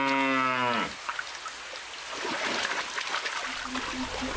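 A cow's long, low moo that ends about a second in, followed by the soft sound of river water flowing and trickling.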